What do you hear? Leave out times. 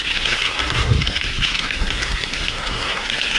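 Mountain bike being ridden, heard from the bike-mounted camera: a steady crackling noise of tyres and wind, with irregular low thuds from bumps in the trail.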